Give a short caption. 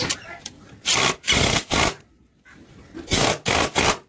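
Light clicks and knocks as cut boards are handled.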